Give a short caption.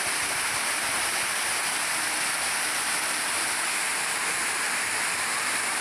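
Waterfall falling onto a shallow rock pool: a steady, unbroken rush of splashing water.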